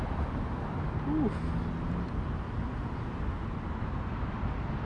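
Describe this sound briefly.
Steady road-traffic noise from cars on a multi-lane city street, an even rumble with no single loud event.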